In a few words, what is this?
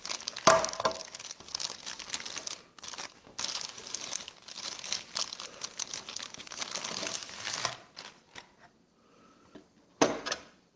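plastic bag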